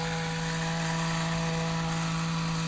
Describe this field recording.
cutting of an hedge close to the river side in the early afternoon, soundmap nrw - social ambiences and topographic field recordings